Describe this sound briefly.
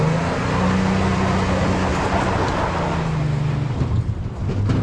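Car engine revving up for a one-wheel burnout.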